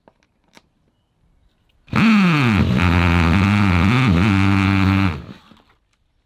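Cordless DeWalt drill with a stepped bit running for about three seconds, widening a pilot hole in the RV's outer wall. The motor's pitch drops as the bit bites, wavers under the changing load, then the drill stops suddenly. A few light handling clicks come before it.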